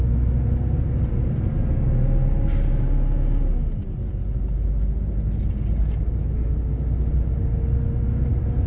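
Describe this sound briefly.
Volvo B12R bus's rear-mounted diesel engine pulling under load, heard inside the moving double-decker: a low drone with a higher whine. The whine climbs.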